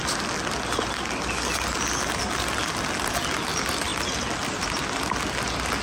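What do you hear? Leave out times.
Steady rain falling, with a few scattered sharp drips tapping at irregular moments.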